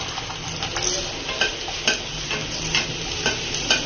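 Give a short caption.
Hot oil in a kadai sizzling steadily with frequent sharp crackles as a round of dough is slid in and deep-fried, puffing up as it cooks.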